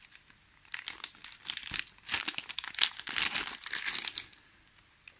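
Thin plastic parts bag crinkling in the hands as a battery strap is taken out of it. The crackling comes on and off, starting about half a second in and stopping shortly before the end.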